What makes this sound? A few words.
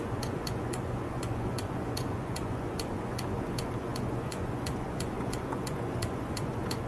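ticking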